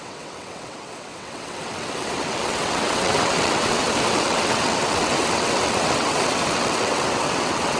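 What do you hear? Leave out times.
River water rushing over and around boulders in rapids.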